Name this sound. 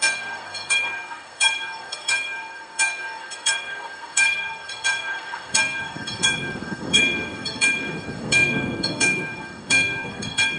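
crossing bell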